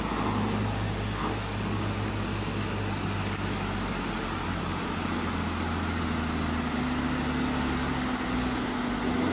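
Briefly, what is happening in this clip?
Heavy truck diesel engine labouring under a load of logs, its pitch stepping up and down.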